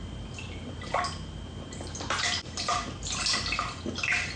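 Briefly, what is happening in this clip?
Broth poured from a carton into a Le Creuset pot, splashing and glugging unevenly.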